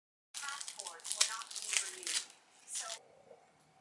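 A plastic straw wrapper on a small drink carton being torn open and crinkled, with quick crackles and clicks, starting about half a second in and stopping a little after three seconds, then the straw pushed into the carton. A quiet voice is mixed in.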